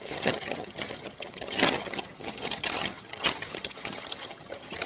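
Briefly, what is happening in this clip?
A plastic bag of raised bed soil crinkling and rustling as it is handled, in irregular bursts.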